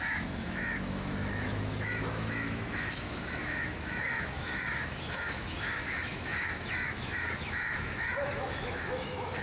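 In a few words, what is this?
crow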